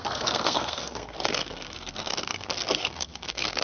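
Plastic packaging bag crinkling and rustling as it is handled, an irregular crackle of many small clicks.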